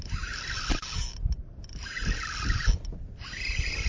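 Baitcasting reel being cranked in spurts while a hooked fish pulls the rod hard over, with a mechanical whir that stops and starts three times.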